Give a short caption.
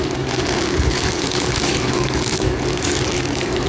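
Plastic courier mailer and the saree's plastic wrapping crinkling and rustling as the package is cut open and the wrapped saree is pulled out. It comes as a run of small crackles over a steady low hum.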